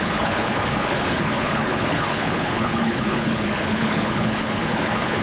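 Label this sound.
diesel locomotive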